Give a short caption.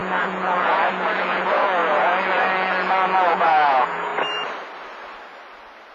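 CB radio receiving a skip transmission.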